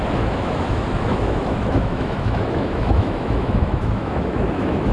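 Whitewater rapid on a river swollen with spring meltwater, rushing steadily as a dense noise of churning water, with wind buffeting the microphone.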